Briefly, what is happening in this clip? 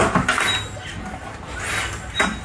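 A 2.3-gallon hand-pump vacuum fluid extractor being pumped a few more times.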